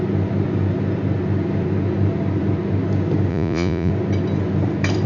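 Hands mixing and kneading soft mashed sweet-potato dough in a steel bowl over a steady low hum, with a few sharp metal clinks about three and a half and four and a half seconds in.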